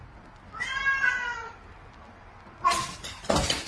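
A domestic cat gives one drawn-out, wavering meow about a second long, facing up to a dog. Near the end comes a burst of sharp clatter and scrabbling as the animals scuffle on a hard tiled floor.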